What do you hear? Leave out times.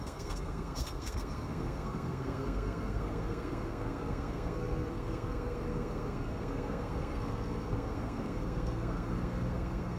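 Tractor engine running, heard from inside the cab.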